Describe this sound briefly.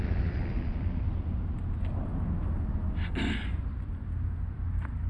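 Steady low rumble of road traffic.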